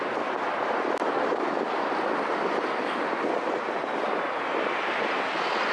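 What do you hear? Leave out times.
Steady road and traffic noise of a car driving along a city avenue, with a wind rush, heard from inside the car.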